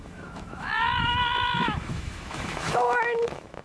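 A child's long yell held at one pitch for about a second, then a short hiss and a second, shorter call about three seconds in.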